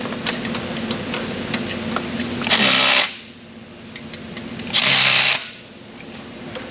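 A small impact gun fires in two short bursts about two seconds apart, running down the oil filter housing bolts.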